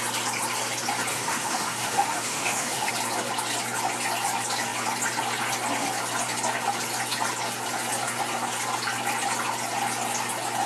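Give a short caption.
Steady trickle and splash of aquarium water, typical of a filter's return flow falling onto the surface, with fine drip-like ticks and a faint steady hum underneath.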